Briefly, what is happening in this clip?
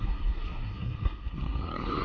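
Yamaha YZ450F single-cylinder four-stroke dirt bike engine revving up and down again and again as it is ridden hard, with the pitch rising and falling through the gears.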